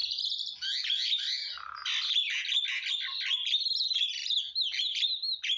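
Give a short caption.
Javan myna (jalak kebo) singing without pause: a dense, loud stream of chirps, whistles, trills and harsh squawks.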